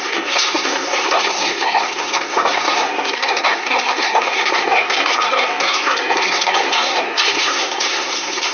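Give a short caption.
Glazed ceramic piggy bank clinking and rattling nonstop as it is knocked about on the turning blades of a twin-shaft shredder, until it breaks apart into shell pieces.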